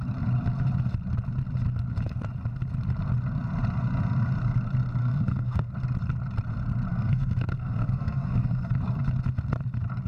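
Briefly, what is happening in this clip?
Steady low rumble of a mountain bike riding over dirt and slickrock, picked up by a camera on the moving bike with wind on its microphone, with scattered short knocks and rattles from the tyres and bike over the rough ground.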